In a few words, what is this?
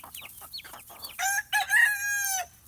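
chicken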